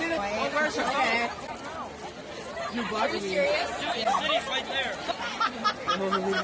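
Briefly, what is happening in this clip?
Chatter of a group of teenagers: several voices talking over one another, with no clear words.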